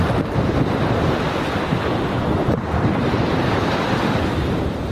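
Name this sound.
ocean waves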